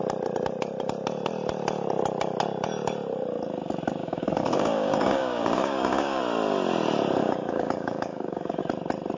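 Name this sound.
chainsaw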